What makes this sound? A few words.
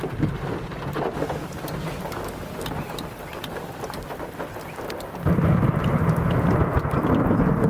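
thunderstorm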